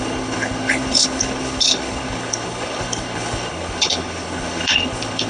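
Scattered light clicks and taps of a small hand tool and metal hardware being handled while a brake hose guide is fitted to the fork, about eight in all, the sharpest a little after four and a half seconds in.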